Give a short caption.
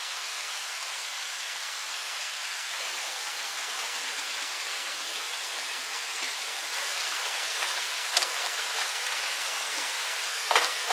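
Steady rush of flowing stream water.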